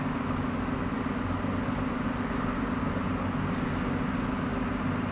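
Steady low hum with a background hiss and no clicks or changes, the constant noise of the recording setup.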